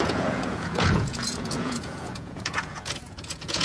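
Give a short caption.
Handling noise inside a car.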